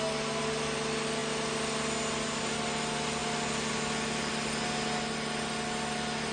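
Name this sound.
electric motor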